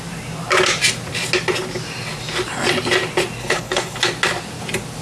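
Irregular series of light clicks and taps as plastic kitchen items are handled on a counter, over a low steady hum.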